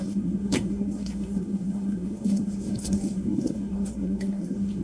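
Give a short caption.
Kitchen knife cutting raw chicken thighs on a cutting board: soft wet squishing cuts and sharp taps of the blade against the board.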